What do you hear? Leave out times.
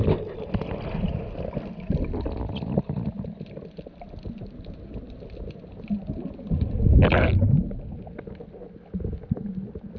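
Muffled underwater rumbling and gurgling of water moving against a submerged camera's housing, with irregular surges.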